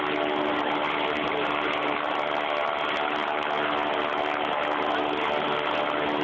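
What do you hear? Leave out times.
Sécurité Civile Eurocopter EC145 rescue helicopter hovering, its turbines and rotor running steadily with a constant hum.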